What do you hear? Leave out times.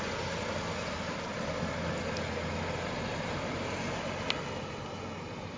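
1977 Mercury Cougar XR7's V8 engine running steadily at low speed as the car rolls slowly past.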